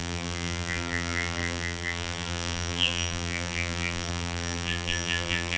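Small songbirds chirping in quick runs of short notes, one run about a second in and a longer one of about eight notes near the end, over a steady low background rumble.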